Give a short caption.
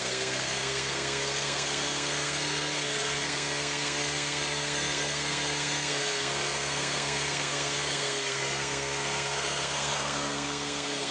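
Motor scooter engine revved and held at a steady raised speed through an exhaust whose catalytic converter is clogged with carbon: the note vibrates and cannot rev out freely.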